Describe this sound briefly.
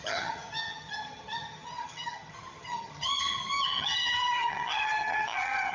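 Dog whining and yelping in quick, high-pitched cries, one after another.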